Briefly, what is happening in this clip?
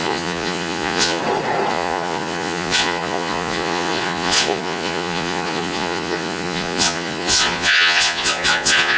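Popcorn popping in an electric popcorn popper under its clear plastic dome.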